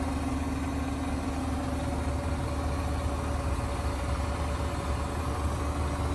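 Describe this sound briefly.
Scania G480 truck's diesel engine idling steadily at about 600 rpm, heard from inside the cab.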